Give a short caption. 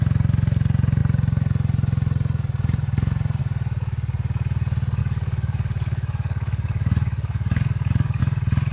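Honda 300 ATV's single-cylinder engine running at a steady throttle as it pushes through deep mud and water.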